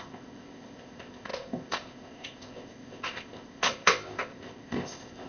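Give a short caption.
Cable plugs clicking and knocking as they are pushed into the rear ports of a desktop PC tower: about a dozen scattered sharp clicks over a faint steady hum.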